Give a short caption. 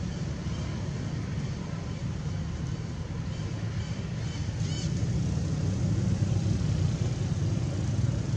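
Steady low outdoor rumble.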